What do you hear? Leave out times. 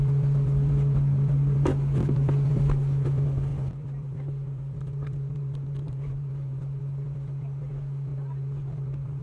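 A few knocks and handling noises as a car's rear seat cushion is lifted and pressed back into place.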